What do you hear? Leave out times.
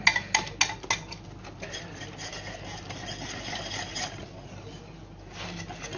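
Wire whisk stirring a flour-and-harira soup mixture into water in a stainless steel pot: a steady swishing stir.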